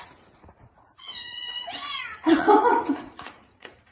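Kittens meowing. A high-pitched meow starts about a second in and slides down in pitch at its end, and more meowing follows, loudest about two and a half seconds in.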